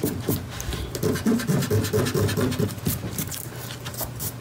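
Pencil eraser rubbed quickly back and forth on drawing paper, rubbing out pencil guidelines: a run of about four or five strokes a second lasting a second and a half, after a few light taps.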